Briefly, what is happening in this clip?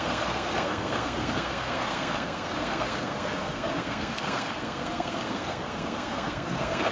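Steam venting from Yellowstone's Mud Volcano crater: a steady rushing hiss, with irregular low plops and thumps from the churning mud pool.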